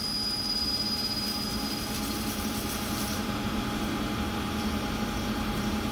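Haas CNC lathe running with flood coolant spraying as a 4340 steel bolt is parted off: a steady hiss and machine hum, with a thin high whine that fades out about halfway. Near the end comes a short, loud, ringing clank.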